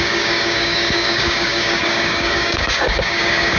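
Steady engine hum with a faint regular pulse of about four beats a second, and a few sharp knocks about two and a half seconds in.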